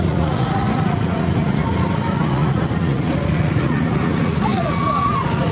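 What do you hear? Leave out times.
Many motorcycle and motor-rickshaw engines running steadily as a column of them passes close by, with people's voices calling out over the engine noise.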